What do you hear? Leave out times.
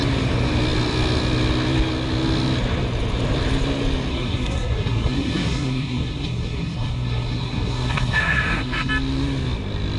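A small motorcycle engine running under way, its pitch rising and falling repeatedly with the throttle.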